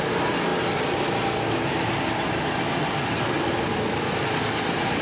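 Several go-kart engines running together as the karts race past, making a steady drone.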